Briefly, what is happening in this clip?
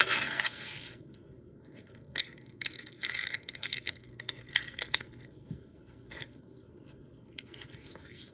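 Paper and light cardboard being handled.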